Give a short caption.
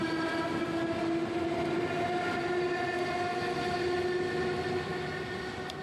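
Budapest HÉV electric suburban train pulling away, its traction drive whine rising slowly and steadily in pitch as it picks up speed, over the rumble of the wheels.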